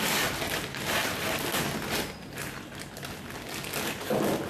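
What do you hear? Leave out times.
Hands handling an impact drill kit and its packaging: irregular clicks, knocks and rustling of box and case.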